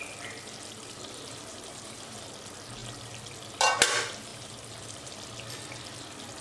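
Rooster curry sizzling steadily in a steel pot, with one short metallic clatter about three and a half seconds in as the pot's lid is taken away.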